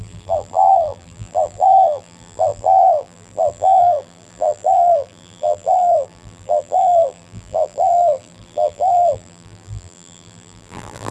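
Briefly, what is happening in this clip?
Dove calling.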